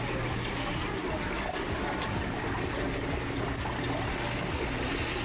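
Aquarium filtration water trickling and splashing steadily into display tanks, with a steady low pump hum underneath.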